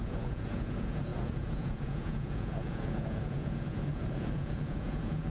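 Steady rush of airflow over the canopy of a Blanik L-23 glider in flight, heard inside the cockpit, with a steady low hum underneath.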